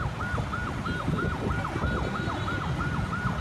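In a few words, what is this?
airliner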